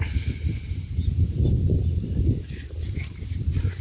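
Low, uneven rumble of wind buffeting and handling noise on a moving action camera's microphone.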